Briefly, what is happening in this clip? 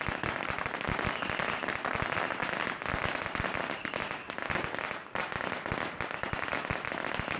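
Firecrackers going off in a dense, continuous crackle of very rapid pops.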